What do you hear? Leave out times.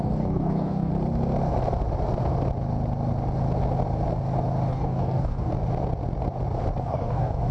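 Motorcycle engine running under way, heard from on the bike over a steady rush of wind.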